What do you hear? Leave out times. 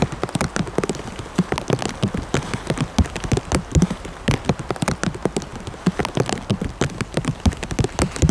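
Light rain falling. The individual drops land as a dense, irregular scatter of sharp taps.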